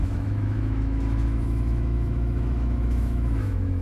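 Alexander Dennis Enviro200 single-deck bus engine running under way, heard from inside the passenger saloon, a steady deep drone with the engine note shifting about three seconds in.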